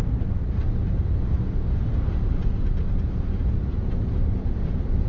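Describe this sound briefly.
Mercedes Actros truck heard from inside the cab at motorway speed: a steady low rumble of diesel engine and tyre noise.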